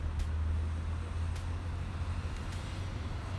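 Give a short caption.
City street traffic: a steady low rumble of cars driving past.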